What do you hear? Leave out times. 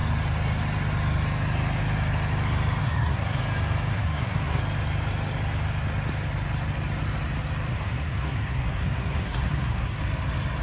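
Racing lawn tractor's small engine running steadily as the modified garden tractor on knobby tyres crawls up a muddy trail.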